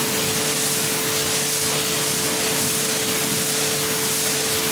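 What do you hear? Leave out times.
Detailing brush scrubbing a wet alloy wheel coated in cleaner around its centre cap: a quiet rubbing with light clicks.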